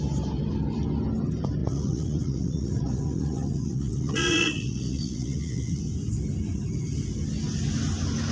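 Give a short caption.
Steady low engine and road rumble heard inside a moving car.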